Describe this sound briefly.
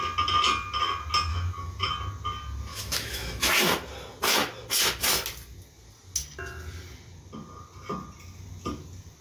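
Hand tap turned in a T-handle tap wrench, cutting threads into a steel plate with quiet scraping and clicking.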